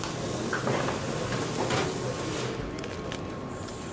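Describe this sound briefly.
A plastic vacuum-pack bag being slit open with a knife and handled on a cutting board, crinkling.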